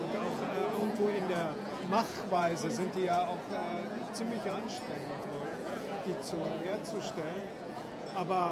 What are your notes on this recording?
One discutant compliments the arrangement of the exhibition, which creates an antmosphere reminding of an atelier: the sheathing of the ceiling was removed so that the harsh light shines directly onto the paintings. And, he says that especially with the laquer paintings Richter manoeuvres very close between "meaningful" and "arbitrary". And he is right! Some of these paintings look like IKEA industry prints.